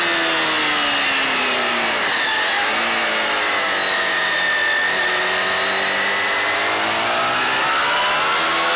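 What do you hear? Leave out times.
Motorcycle engine at racing speed, picked up by the onboard camera, its revs falling and climbing several times as the bike brakes into corners and accelerates out, over steady wind rush.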